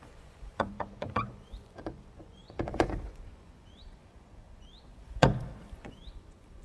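Iron ring latch of an old wooden church door clicking and clanking as it is worked, then the heavy door knocking as it is pushed open. The loudest knock comes about five and a half seconds in.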